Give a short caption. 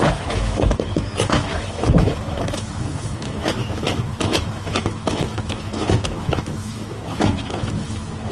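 Soapy car sponge being squeezed by hand.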